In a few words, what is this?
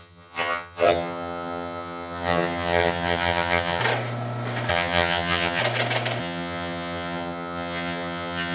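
drill press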